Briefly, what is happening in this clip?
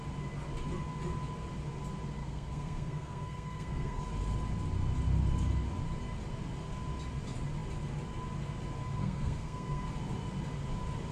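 City bus in motion, heard from inside the cabin: a steady drone from the bus's drive and rolling noise.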